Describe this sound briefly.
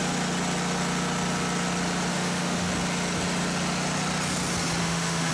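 Timberking 1600 band sawmill running steadily as its band blade cuts through an oak log.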